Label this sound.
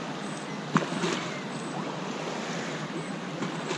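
lake waves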